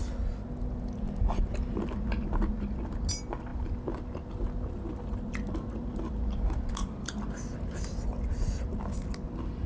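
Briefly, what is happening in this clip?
A person chewing and crunching a meal of boiled field snails and spicy green-bean salad with fresh vegetables, with many short sharp clicks and smacks throughout.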